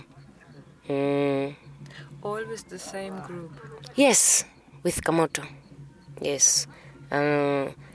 Old Independence Stadium, Lusaka, Zambia - Tasila Phiri dancing around the world...
... Tasila continues with her story...
26 November 2012, ~14:00